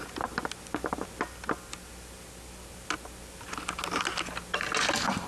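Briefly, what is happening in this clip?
Camera handling noise.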